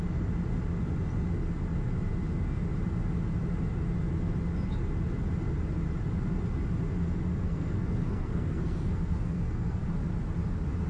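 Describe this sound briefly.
Steady low roar of airflow and engines inside a Boeing 787-9 cabin on approach.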